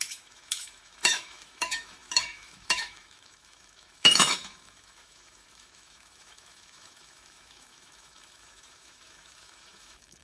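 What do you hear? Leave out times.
A cooking spoon stirring vegetables in a stainless steel pot, knocking and scraping against the metal in about a dozen sharp clinks.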